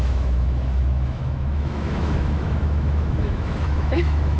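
Wind buffeting the microphone over the rush of water along the hull of a center-console motorboat under way at speed.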